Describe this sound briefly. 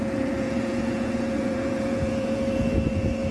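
40-horsepower DC motor running with no load on its shaft, its shunt field fed 300 volts and its armature energised. It makes a steady motor hum with two held tones.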